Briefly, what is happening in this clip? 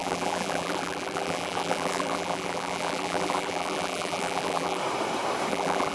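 Diesel-hauled passenger train passing through a station: the locomotive and the coaches rolling over the rails.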